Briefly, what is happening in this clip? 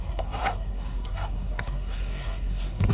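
Rustling and scraping of a puffy sleeping bag and bedding being handled in a car.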